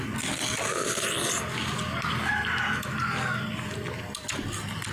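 Biting and chewing raw bilimbi (belimbing wuluh), with a few sharp crunchy clicks scattered through. A rooster crows in the background.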